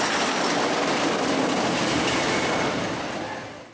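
A wooden roller coaster train rumbling and clattering along its track. The sound fades out over the last second.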